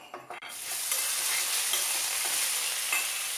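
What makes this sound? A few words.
frying rice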